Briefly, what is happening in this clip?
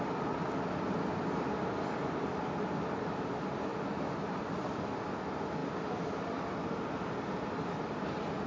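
Long station escalator running with a steady mechanical drone.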